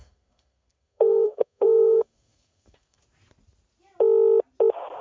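British double-ring ringback tone played through a phone's loudspeaker while an outgoing call rings: two double rings about three seconds apart. The second double ring is cut short near the end as the call is answered and the line opens.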